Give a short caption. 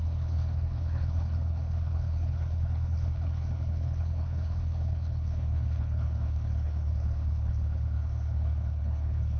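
Cessna 182's piston engine and propeller at low taxi power, heard inside the cabin as a loud, steady low drone.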